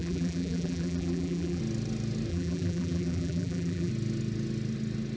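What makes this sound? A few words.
lawn mower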